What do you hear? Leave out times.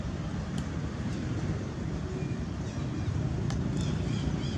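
Steady low outdoor rumble, like distant traffic or wind on the microphone, with a couple of sharp clicks.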